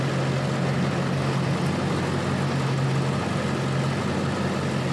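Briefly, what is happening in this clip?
A steady low mechanical hum.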